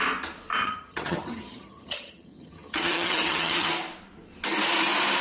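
Electric mixer grinder with a steel jar pulsed twice to crush pistachios: a few knocks and clicks of the jar on the base, then the motor runs for about a second, stops briefly, and runs again.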